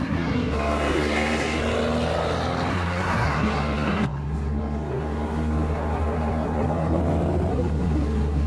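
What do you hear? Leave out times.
A run of performance cars accelerating hard away from a roundabout one after another, engines revving up through the gears, among them a Ford Mustang and a turbocharged Mitsubishi Lancer Evolution.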